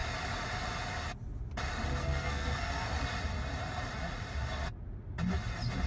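Car FM radio being stepped up the dial between stations: static hiss from the speakers that cuts out briefly twice as the tuner jumps to the next frequency. A low car engine rumble runs underneath.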